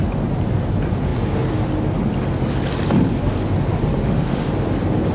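A boat's engine runs steadily with a low hum, under wind buffeting the microphone and the wash of choppy water. A short louder sound comes about three seconds in.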